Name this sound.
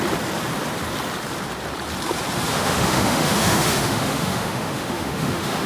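ocean waves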